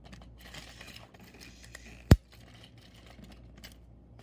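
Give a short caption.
Hard plastic clicks and rattles as a Plarail toy train and its blue plastic track are handled.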